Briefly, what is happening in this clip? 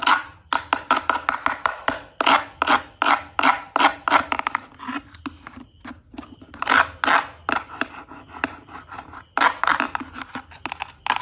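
A plastic toy knife sawing back and forth across hollow plastic toy food on a plastic cutting board.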